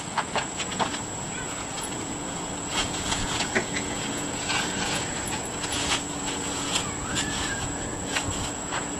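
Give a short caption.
Push broom scraping and rustling dry leaves on concrete while a Chesapeake Bay Retriever puppy bites and tugs at its bristles.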